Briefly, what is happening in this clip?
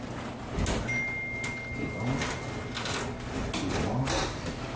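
Knocks and scraping as a heavy Fantasy Brown stone countertop is worked back over the cabinets a little at a time.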